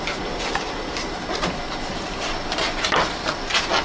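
Pages of a large hardback book being turned by hand: faint paper rustles, the loudest about three seconds in and a few smaller ones near the end.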